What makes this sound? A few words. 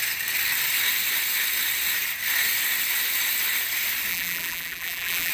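RC car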